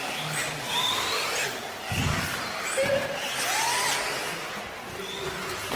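Several electric 2WD off-road RC buggies racing on a carpet track, their motors whining up and down in pitch as they accelerate and brake. Two dull thumps come about two and three seconds in.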